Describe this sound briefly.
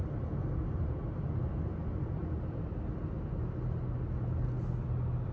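Car road noise while driving.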